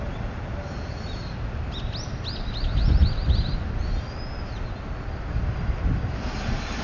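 Small songbirds chirping: a quick run of about ten chirps one and a half to two and a half seconds in and a down-curving call a little later. Underneath is a steady low rumble of wind on the microphone, with a broad hiss swelling near the end.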